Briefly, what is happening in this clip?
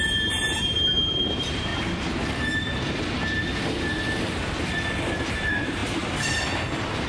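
Freight cars rolling slowly past, their steel wheels rumbling steadily over the rails, with high-pitched squeals coming and going throughout.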